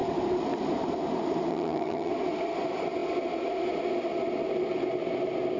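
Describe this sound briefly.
Rocket motor of an amateur space rocket burning during its climb.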